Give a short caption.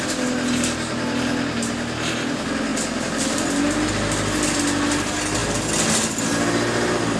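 Single-deck bus engine heard from inside the saloon as the bus drives along, its pitch rising and falling with the throttle, over scattered light clicks and rattles; the engine is running well.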